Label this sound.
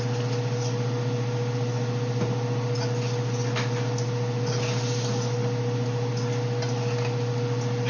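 cooking pot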